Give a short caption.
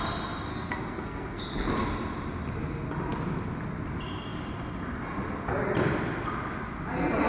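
Badminton rackets striking a shuttlecock during a doubles rally: a series of sharp hits.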